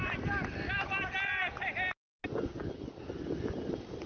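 Players shouting on the cricket field for about two seconds, cut off suddenly. Then wind buffeting the microphone over the open-ground background.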